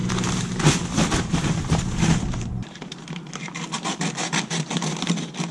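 Paper crinkling and rustling as a paper seed sack is pulled out of a cardboard box, then a utility knife slicing the paper sack open with quick scratchy cuts in the second half.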